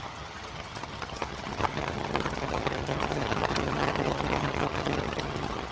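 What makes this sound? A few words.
rain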